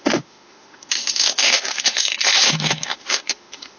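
Hockey trading cards being handled and slid against one another: a short knock near the start, then about two seconds of loud crinkling rustle in the middle, and a few sharp clicks.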